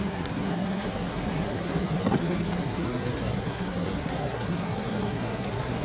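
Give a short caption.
Inside a car driving in heavy rain: a steady hiss of rain and tyres on the wet road over a low, even engine hum, with a few sharp taps against the windshield.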